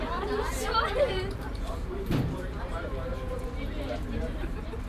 inside a caged bus that is packed with international visitors that drives thru an ape territory.
international sound scapes - social ambiences and topographic field recordings